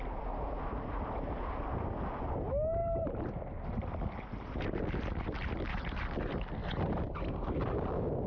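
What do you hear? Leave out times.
Water rushing and splashing around a rider sliding down an enclosed water-slide tube, with wind buffeting the microphone.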